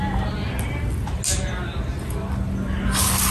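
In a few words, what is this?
running water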